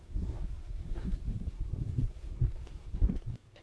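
Loud, uneven low rumble of buffeting on the microphone, stopping abruptly near the end.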